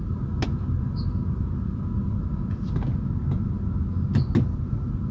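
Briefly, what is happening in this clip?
Steady low rumble with a few sharp clicks.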